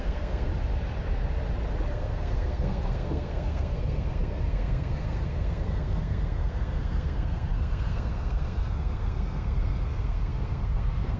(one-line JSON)
{"title": "Rhein river banks, Riehl, Köln, Deutschland - ships passing-by", "date": "2019-07-18 21:05:00", "description": "sitting at the river Rhein, Köln Riehl, spotting at ships\n(Sony PCM D50, Primo EM172)", "latitude": "50.96", "longitude": "6.99", "altitude": "37", "timezone": "Europe/Berlin"}